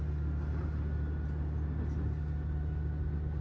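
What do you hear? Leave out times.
Diesel railcar running on a single-track line, heard from inside the car.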